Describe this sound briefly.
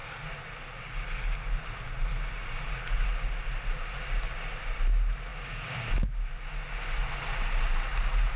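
Wind buffeting the microphone of a camera on a mountain bike riding fast down a dirt trail, with tyre noise over leaves and gravel and scattered small clicks and knocks from the bike.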